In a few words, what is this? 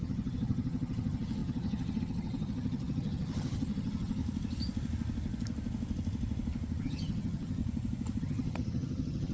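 wind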